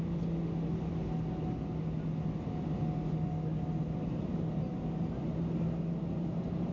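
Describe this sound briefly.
Cabin noise inside an Airbus A320-214 taxiing, its CFM56-5B engines running at low taxi thrust: a steady drone with a low hum and no spool-up.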